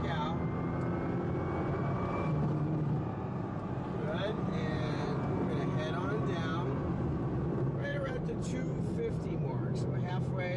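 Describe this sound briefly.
Nissan sports car's engine and road noise heard inside the cabin at track speed.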